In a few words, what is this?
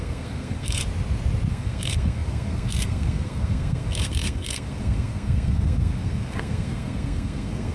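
train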